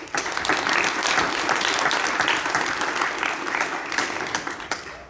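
Assembly audience applauding: many hands clapping at once, starting just after the beginning and dying away near the end.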